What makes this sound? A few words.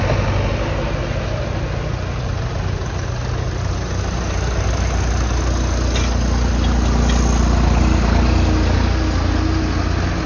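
tractor engine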